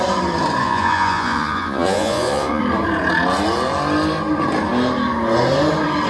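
A car's engine revving up and down over and over while its tyres screech and skid as it spins donuts.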